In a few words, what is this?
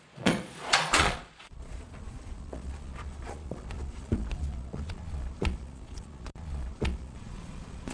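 door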